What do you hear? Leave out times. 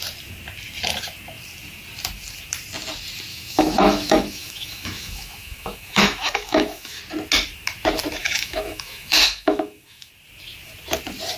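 Irregular clicks and knocks of a Tapetool hand tying machine being handled on a wooden table: its green plastic tape-reel case is swung open and the steel stapler body set against it.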